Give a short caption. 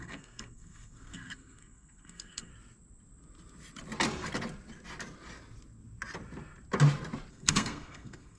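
Irregular knocks, clanks and clatter of metal parts being handled and pulled apart while an air-conditioning unit is dismantled for scrap.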